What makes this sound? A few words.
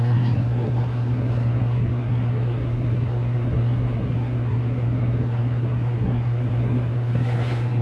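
hum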